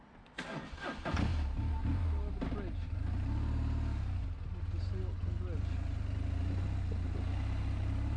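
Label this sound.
motorcycle engine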